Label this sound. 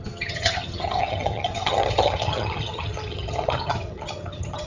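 pouring liquid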